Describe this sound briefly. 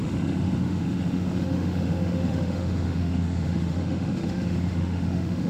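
Kubota DC-70 rice combine harvester's diesel engine running steadily under load while cutting and threshing rice, a continuous low drone.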